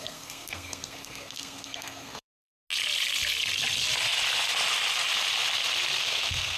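Hot oil with a spice tempering crackling and popping in a kadhai. After a brief silence, cut potatoes tipped into the pan set off a loud, steady sizzle that eases slightly near the end.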